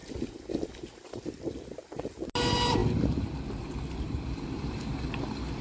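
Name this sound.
boat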